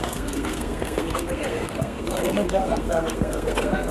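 Background chatter of several voices at low level, with scattered sharp clicks.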